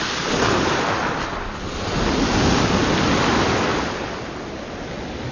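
Sea surf breaking and foaming in the shallows around a wading angler. It surges twice, briefly about half a second in and more strongly from about one and a half to three and a half seconds in, then eases off as the wash settles.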